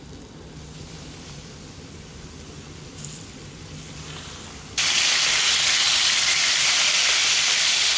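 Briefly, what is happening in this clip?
Floured chicken breast frying in shallow bubbling oil in a pan.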